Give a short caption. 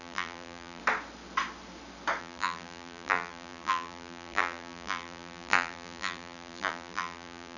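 Ping pong rally.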